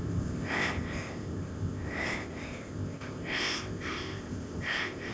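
A woman breathing hard during a dumbbell workout: short, sharp, breathy exhales, about one every second or so and sometimes two close together, over a low steady hum.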